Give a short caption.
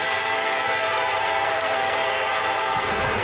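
Pachuca's small tourist train, heard as a steady, many-toned sound that fades in from silence.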